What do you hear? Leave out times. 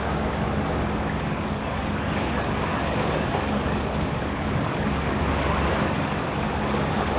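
Sea waves washing against the harbour shore, with wind on the microphone.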